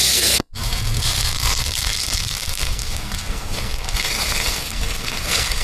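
Sausages frying in a cast iron skillet on a camp stove: a steady sizzle, then after a sudden cut a louder crackling and popping that gradually fades.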